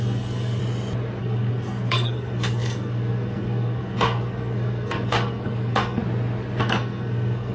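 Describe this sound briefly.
Two steel spatulas chopping a Cadbury Dairy Milk chocolate bar on a stainless-steel rolled-ice-cream cold plate.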